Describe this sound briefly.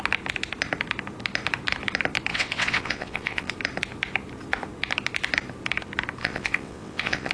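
Fast continuous typing on a KBD67 Lite 65% custom mechanical keyboard with a polycarbonate plate, plate and case foam, and lubed KTT Kang White linear switches: a dense stream of keystroke clacks with a few brief pauses.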